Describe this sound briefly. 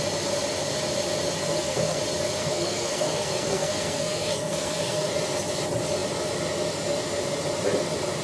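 Dental suction running with a steady hiss and a steady mid-pitched whine.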